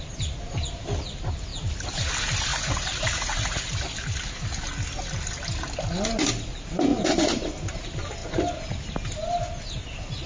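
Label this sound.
hand pump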